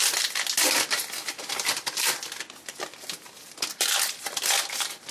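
Foil wrapper of a 2010 Contenders basketball card pack being torn open and crinkled by hand: a run of irregular, sharp crackles.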